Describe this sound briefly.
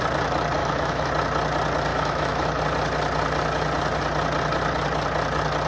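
Caterpillar C15 (6NZ) inline-six diesel truck engine running at a steady idle.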